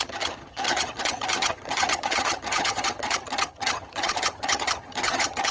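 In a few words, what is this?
typewriter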